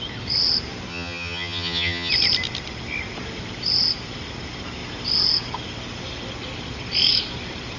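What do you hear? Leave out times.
Natural bush ambience.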